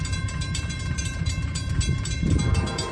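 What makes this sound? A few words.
crossing bell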